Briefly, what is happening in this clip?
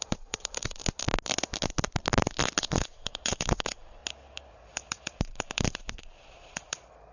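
Small ground spark-fountain firework crackling.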